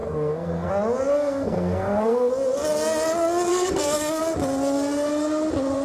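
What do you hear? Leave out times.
Red Bull Racing Formula 1 car's engine revving hard, its pitch sweeping up and down.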